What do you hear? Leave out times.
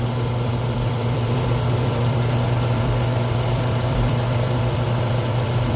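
Drill press running steadily with a steady hum while its freshly sharpened twist bit cuts through a stack of aluminum plates, throwing off a continuous stream of long spiral shavings.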